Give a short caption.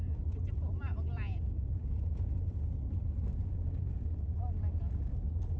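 Steady low rumble of a vehicle driving along a rough, dusty unpaved road, the noise even and unbroken.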